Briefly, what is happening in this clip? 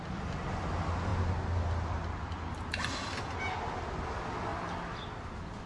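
A motor vehicle going past.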